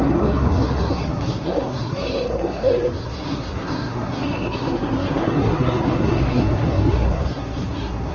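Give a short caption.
Aviary birds: many small birds chirping.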